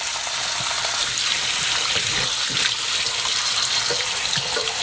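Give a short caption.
Cold tap water running steadily into a basin while salted young radish greens are rinsed in it by hand, with the odd light knock against the basin.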